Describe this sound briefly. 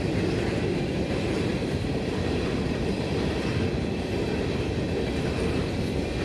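Empty coal hopper cars of a freight train rolling past, with a steady rumble and the clatter of wheels on the rails.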